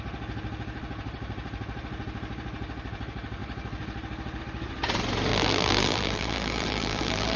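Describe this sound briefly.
Woodland Mills HM130MAX bandsaw mill's gas engine starting and idling.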